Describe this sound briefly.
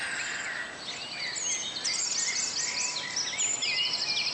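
A chorus of birds calling and singing: many overlapping short chirps and whistles with repeated rapid trills, over a faint steady tone.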